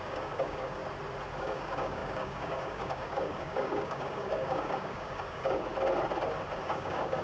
Soundscapes > Nature
Rain outside the window
the sound of rain and thunder outside the window #02:20 thunder
rain, raindrops, raining, thunder